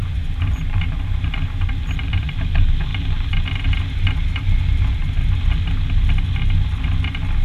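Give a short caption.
Wind rushing over an action camera mounted on a hang glider's wing in flight: a steady low rumble of wind on the microphone, with a fainter flickering hiss above it.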